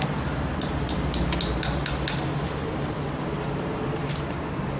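A quick run of about seven sharp clicks, between about one and two and a half seconds in, as an awl works through the white leather cover of a sliotar (hurling ball) being hand-stitched, over a steady low hum.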